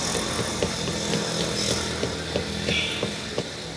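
Light, sharp knife strokes on a palmyra palm's flower stalk at the crown, about three clicks a second, over a steady low hum.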